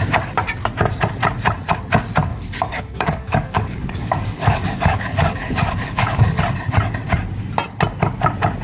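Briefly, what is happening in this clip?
Chef's knife chopping fresh parsley, red onion and tomato on a wooden cutting board.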